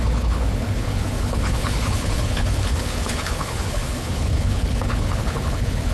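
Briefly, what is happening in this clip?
A coin scratching the coating off a paper scratch-off lottery ticket in short repeated strokes, with wind rumbling on the microphone.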